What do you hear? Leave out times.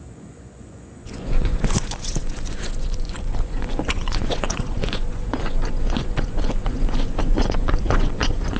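Close-miked eating sounds: chewing and crunching on rice with fish curry and fried fish, with many quick wet mouth clicks.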